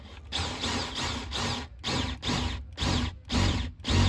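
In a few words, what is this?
cordless drill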